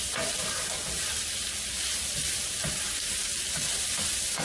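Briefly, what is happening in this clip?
Diced chicken, green bell pepper, onion and mushrooms sizzling in a nonstick frying pan as a spatula stirs them, while the flour is being cooked through. A steady frying hiss runs throughout, with a few sharp clicks of the spatula against the pan.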